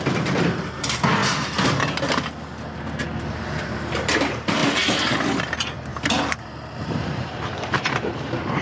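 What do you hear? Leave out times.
Scrap metal clanking and scraping as sheet-metal appliance panels and metal chair frames are shoved into a packed van, a run of irregular knocks and rattles over a steady low rumble.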